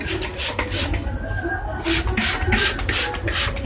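Irregular scratchy rubbing and rustling as objects are handled by hand, a quick run of short scrapes that bunch together past the middle.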